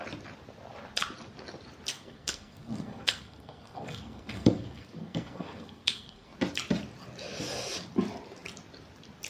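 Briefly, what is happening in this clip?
Close-miked chewing of a mouthful of rice, egg curry and greens eaten by hand: soft wet chewing broken by many irregular short clicks.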